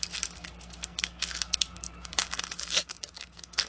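Foil trading-card booster pack wrapper crinkling as it is handled, in a dense run of irregular crackles.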